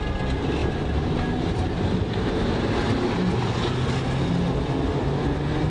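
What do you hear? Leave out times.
An Alexandria Ramleh line tram and street traffic run continuously at a tram stop.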